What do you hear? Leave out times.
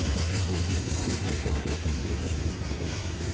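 Covered hopper cars of a freight train rolling past close by.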